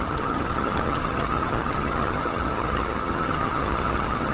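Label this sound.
background noise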